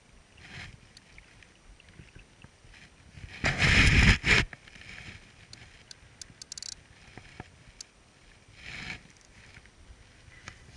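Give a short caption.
Shallow sea water sloshing and lapping around a wading angler's legs, with scattered small knocks from handling the spinning rod and reel.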